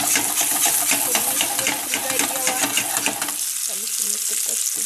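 Chicken meatballs sizzling as they fry in a pan, with a clatter of stirring over the first three and a half seconds, after which only the steady sizzle remains.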